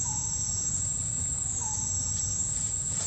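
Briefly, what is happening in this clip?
Insects chirring.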